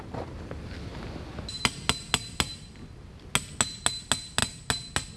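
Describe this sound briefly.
Tent pegs being hammered into forest ground.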